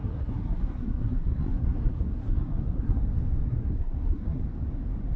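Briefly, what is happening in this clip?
Car driving steadily along city streets: a continuous low rumble of road and engine noise.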